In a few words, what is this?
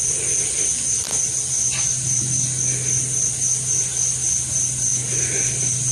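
cricket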